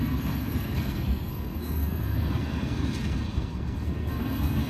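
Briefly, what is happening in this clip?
Freight train of tank cars rolling past close by: a steady rumble of steel wheels on rail.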